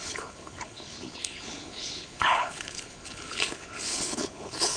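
A person biting and chewing roasted chicken: irregular wet mouth clicks and smacks, with louder bursts of chewing about halfway through and near the end.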